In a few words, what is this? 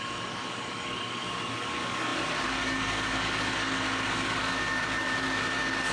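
CNC mill spindle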